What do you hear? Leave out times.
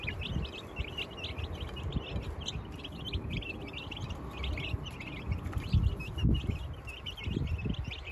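A flock of two- to three-week-old chicks peeping continuously, many short high chirps overlapping.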